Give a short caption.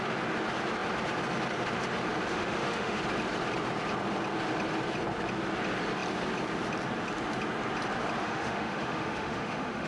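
Road and tyre noise inside a moving car, fading as the car slows.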